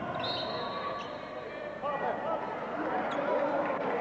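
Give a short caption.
Basketball game sound: a basketball bouncing on the court over steady arena crowd noise.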